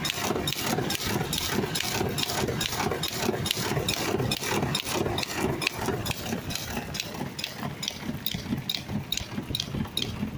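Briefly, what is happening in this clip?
BMW driving along a street, heard with the microphone held outside the window.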